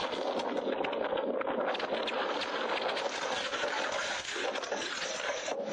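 Loud rushing roar of fire with dense crackling, picked up by a phone's microphone in the burning wreckage after the plane crash.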